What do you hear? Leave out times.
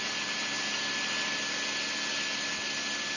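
CNC milling machine running a small end mill through the stock, a steady machining noise with a constant high whine from the spindle.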